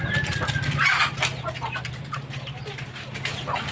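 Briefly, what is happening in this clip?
Chickens clucking in their coops.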